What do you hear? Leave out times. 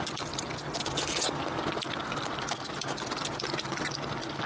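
Close-miked eating sounds from a clip-on microphone: wet chewing, lip smacks and sucking on raw shrimp coated in chili sauce, with many sharp mouth clicks.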